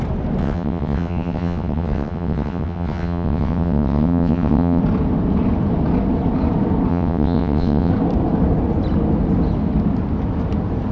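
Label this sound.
ambient noise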